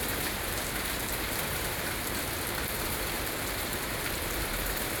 Beitou - Early morning thunderstorms
Early morning thunderstorms, Sony PCM D50 + Soundman OKM II